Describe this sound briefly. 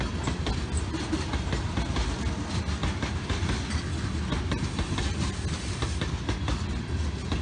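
Freight train of loaded tank cars rolling past at close range: a steady rumble with the wheels clicking rhythmically over the rail joints.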